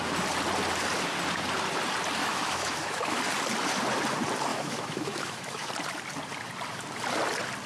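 Rushing, rustling noise of movement close to the microphone, louder about three seconds in, cutting off suddenly at the end.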